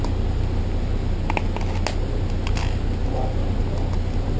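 A few small sharp clicks as a pry tool works at a part inside a stripped Nokia Lumia 925's frame, the loudest about two seconds in.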